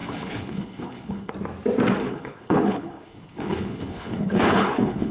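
Wooden knocks and thumps as a wooden tabouret tray is shifted and lined up against the wooden easel base, with handling rustle between them. Three sharp knocks stand out, about one and a half, two and a half and four and a half seconds in, the last the loudest.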